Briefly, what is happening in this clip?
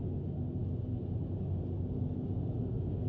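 A motor vehicle's engine running steadily with a low hum.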